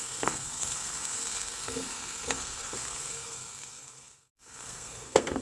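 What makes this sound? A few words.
frying pan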